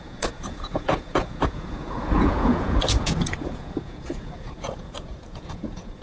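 Hands working on a motorcycle's front fork parts: a string of sharp clicks and light knocks, the loudest about a second in, with a low shuffling handling noise around the middle and small ticks after.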